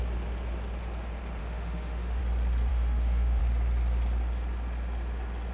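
Old electric fan running: a steady low motor hum under a rushing of air, swelling a little louder for a couple of seconds midway.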